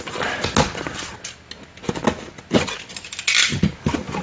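A box cutter slitting packing tape along the seam of a cardboard shipping box, with scattered clicks and knocks from the knife and cardboard. There is a short scraping rustle about three and a half seconds in as a flap is pulled open.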